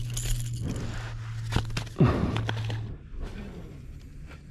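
Scuffing and scraping in sand with a few sharp clicks as a small barramundi flaps on the sand and is lifted off it. A brief falling sound about two seconds in is the loudest moment. It goes quieter after about three seconds.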